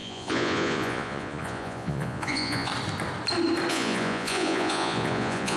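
Table tennis rally: a celluloid ball struck back and forth, a quick run of sharp clicks and short pings off the bats and table, with spectators' voices in a large hall.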